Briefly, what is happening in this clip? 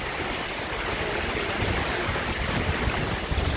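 Flooded, muddy river rushing in full spate, heard as a steady noise of running water, with wind gusting on the microphone.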